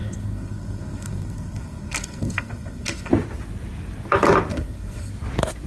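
Handling noise: a few light clicks and knocks, with one much louder knock about four seconds in, as a handheld phone is moved and turned around.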